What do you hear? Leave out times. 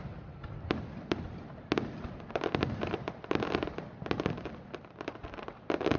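Aerial firework shells bursting, a string of sharp bangs over a low rumble.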